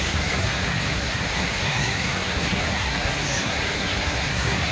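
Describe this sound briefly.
Steady rushing outdoor noise with no breaks, heaviest in the low end.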